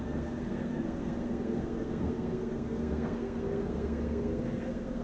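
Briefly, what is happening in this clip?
Singapore MRT train running between stations, heard inside the carriage: a steady low rumble and hum of wheels and motors.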